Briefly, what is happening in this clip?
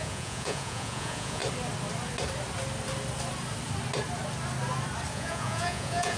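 Heavy knife chopping fish into chunks on a wooden log block.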